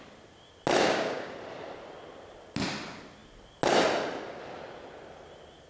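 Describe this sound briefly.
Vampire Hunter 8-shot consumer firework cake firing its shots.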